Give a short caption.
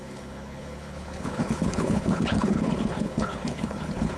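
Jeep Wrangler JK engine running at low revs as it crawls up a rock ledge, building up under load.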